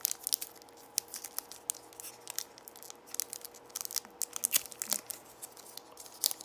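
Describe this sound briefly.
Foil Pokémon booster pack wrapper crinkling and tearing as it is handled and opened by hand.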